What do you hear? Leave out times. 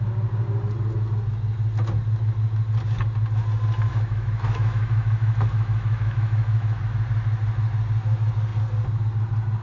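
Chevrolet 350 small-block V8 idling steadily, heard from inside the cab, with a few sharp clicks from the dash knobs and switches.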